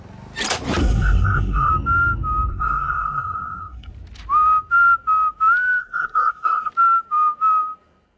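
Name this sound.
whistling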